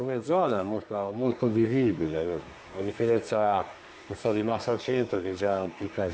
Via Palestro, Massa MS - Il barbiere
Mentre taglia i capelli a un suo cliente storico, Giovanni, il barbiere della borgata, racconta i meccanismi economici della concorrenza dei barbieri cinesi. Preso dal discorso si distrae, e taglia la basette allo storico cliente, che desiderava invece lasciarle lunghe.